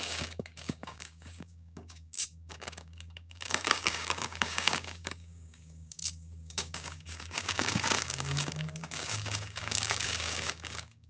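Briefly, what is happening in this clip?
Plastic packaging being handled and opened: a clear plastic bubble-wrap bag crinkles and tears. The sound comes in irregular bursts with short pauses between them.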